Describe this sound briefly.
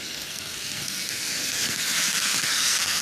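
Micro Ace N-gauge Keio 9000 series model train running on TOMIX superelevated track: a steady hissing rattle of wheels on rails and motor.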